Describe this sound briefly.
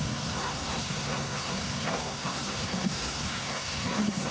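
Steam locomotive 47324, an LMS Fowler 3F 'Jinty' 0-6-0 tank engine, running slowly light engine with a loud, steady hiss of escaping steam.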